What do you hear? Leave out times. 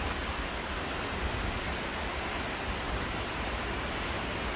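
Artificial waterfall pouring over a rock face into a pool: a steady rush of falling water.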